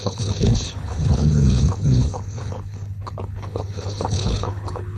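A sleeping Weimaraner snoring with its tongue hanging out: slow, low breaths, louder about a second in and again at the end.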